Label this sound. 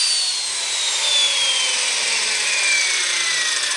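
circular saw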